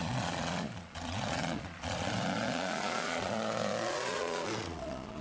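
Vehicle engine revved hard for a burnout. Its pitch climbs over a couple of seconds, holds, then drops back near the end.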